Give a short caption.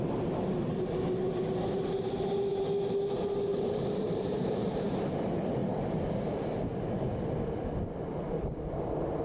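Tokyu 5050 series electric train pulling away: its Hitachi VVVF inverter and traction motors whine, with a lower tone rising steadily in pitch as the train gathers speed. The rumble of wheels and motors grows louder as the cars pass close by.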